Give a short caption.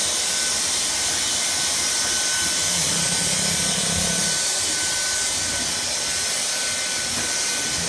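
Dyson cordless stick vacuum cleaner blips on for a moment.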